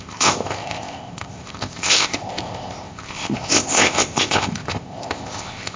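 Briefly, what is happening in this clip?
Paper wrapping crinkling and tearing as it is pulled off a knife blade by hand.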